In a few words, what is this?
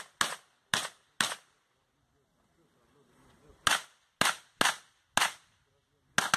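carbine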